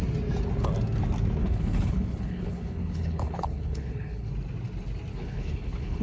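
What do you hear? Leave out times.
Ford 6.0 Power Stroke turbo-diesel V8 of a 2003 F450 dump truck pulling the truck along under way, heard from inside the cab.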